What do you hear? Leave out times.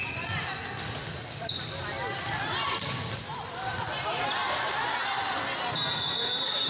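Indoor volleyball rally: the ball struck several times by hands and forearms as sharp slaps, with short high sneaker squeaks on the gym floor. Players' and spectators' voices carry on underneath, echoing in the large hall.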